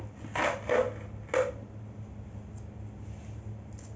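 Hands handling a Simplus air fryer's body: three short scrapes and knocks in the first two seconds, the last one the sharpest.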